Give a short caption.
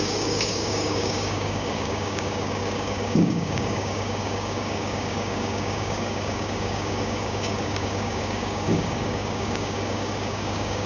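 Caterpillar 374 tracked excavator's Cat C15 diesel running steadily while its steel tracks clank and rattle as it crawls over timber planks.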